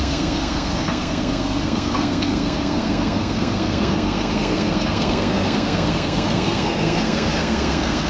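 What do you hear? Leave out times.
Diesel engine of a Tata Hitachi crawler excavator running steadily while it digs in wet mud.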